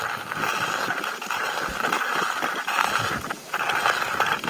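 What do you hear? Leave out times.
Hand-cranked coffee grinder crushing coffee beans as its handle is turned.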